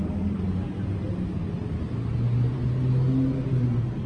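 City street traffic: motor vehicle engines running close by with a steady low hum over the wash of passing traffic.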